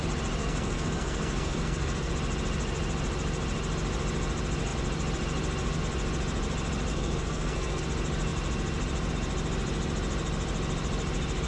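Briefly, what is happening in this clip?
Helicopter in flight, its engine and rotor making a loud, steady drone that does not change.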